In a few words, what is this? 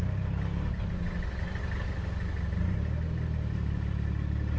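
truck engine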